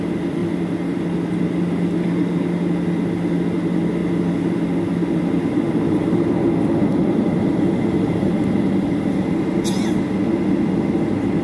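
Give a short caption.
Steady cabin rumble inside a Boeing 737-800 taxiing, its CFM56-7B engines at low thrust, heard from a seat behind the wing. A faint steady whine sits above the rumble.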